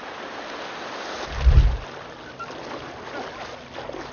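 Sea water washing and sloshing around a surfboard in small surf, with one loud low thump about one and a half seconds in.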